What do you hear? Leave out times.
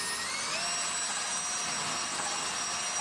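Drill-driven paddle mixer stirring a bucket of thick compound.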